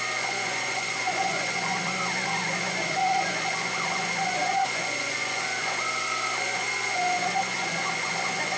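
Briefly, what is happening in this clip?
Sherline CNC mill cutting Delrin with simultaneous rotary-axis moves: a steady high whine from the spindle, with the stepper motors sounding short tones that jump in pitch as the axes change speed.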